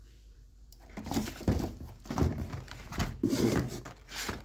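Plastic blister packs and cardboard rustling and knocking as a hand rummages through a box of packaged fishing pliers, starting about a second in.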